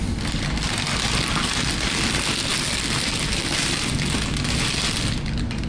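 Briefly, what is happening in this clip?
Paper sandwich wrapper crumpled and folded by hand.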